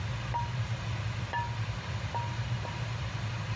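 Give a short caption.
Cooked chicken pieces stirred and scraped out of a stainless steel frying pan with a wooden spoon: faint sizzling and scattered sharp taps of the spoon against the metal pan and bowl, over a steady low hum.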